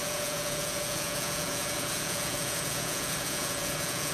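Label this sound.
bandsaw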